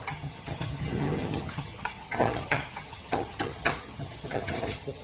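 Salmon steaks frying under the lid of a griddle: irregular light ticks and pops of spitting fat, about two a second.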